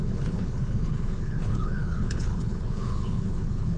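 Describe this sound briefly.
Isuzu D-Max ute's diesel engine idling, a steady low rumble.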